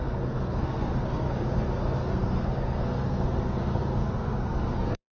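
Steady engine and road noise of a camper van driving, heard from inside the cab, with a low hum; it cuts off suddenly into silence near the end.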